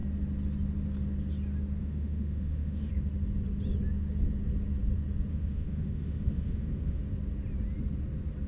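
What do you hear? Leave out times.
A steady low mechanical hum with a constant pitch, like a motor running at a distance.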